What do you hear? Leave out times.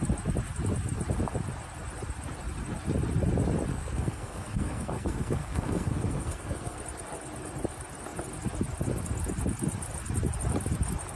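Wind buffeting the microphone, a low uneven rumble that swells and fades in gusts.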